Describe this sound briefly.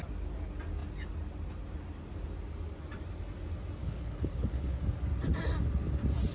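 Motorcoach engine.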